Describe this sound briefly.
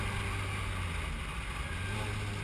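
Formula 3 racing car's engine heard from the cockpit, running under load.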